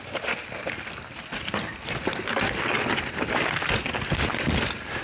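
Mountain bike clattering down a rocky trail: tyres knocking over stones and the bike rattling, with one sharp knock just before the end.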